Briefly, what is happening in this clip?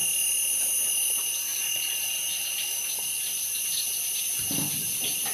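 Steady chorus of night insects in tropical forest: several unbroken high, even trills at different pitches layered together.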